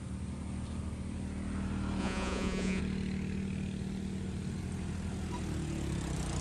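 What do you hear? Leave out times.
A motor vehicle's engine running close by.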